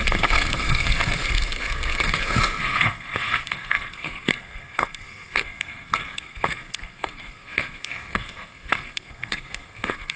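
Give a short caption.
Sled sliding fast over packed snow: a steady rushing and scraping hiss.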